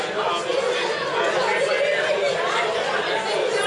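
Crowd chatter: many people talking at once in a large, reverberant room, steady throughout.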